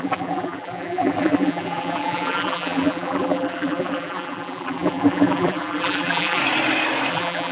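A car driving past on the street, its engine and tyre noise building to a peak about five and a half to six and a half seconds in as it passes, then fading.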